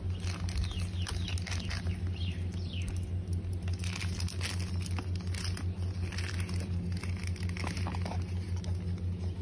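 Hands peeling the tamper-seal stickers and lifting the lid off an iPhone 13 cardboard box: light rustling, crinkling and small clicks. A steady low engine hum runs underneath.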